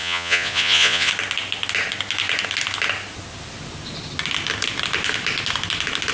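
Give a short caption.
Fast typing on a mechanical keyboard with lubed JWICK Black linear switches fitted with Project Vulcan Poron-and-PET switch films, a quick steady run of key clacks.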